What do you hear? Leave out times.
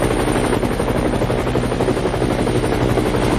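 Helicopter rotor chopping rapidly and steadily, with a constant thin high whine running over it.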